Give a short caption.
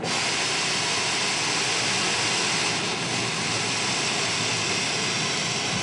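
Steam hissing steadily from a valve on an old low-pressure steam boiler.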